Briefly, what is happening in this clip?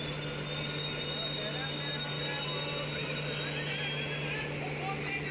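Steady low hum of electric trains standing at a station.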